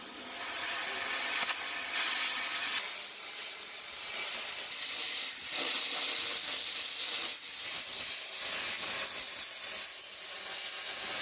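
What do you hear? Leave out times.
Air carbon arc gouging on the steel of an excavator bucket.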